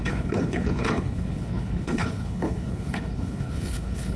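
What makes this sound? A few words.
handling noise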